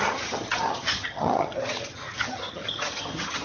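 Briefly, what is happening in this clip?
Two dogs panting and scuffling in rough play, with a rapid, irregular patter of clicks and scrapes from claws on a hardwood floor.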